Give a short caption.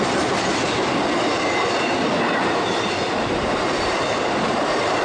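Intermodal freight cars, double-stack container well cars and trailer-carrying spine cars, rolling past at close range: a loud, steady rush of steel wheels on rail, with a faint high wheel squeal running through much of it.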